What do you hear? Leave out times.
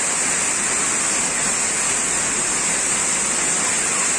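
A river in flood: fast muddy floodwater rushing and churning in a steady, unbroken noise, with a thin steady hiss high above it.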